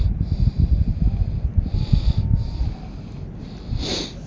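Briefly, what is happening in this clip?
Wind buffeting the microphone throughout.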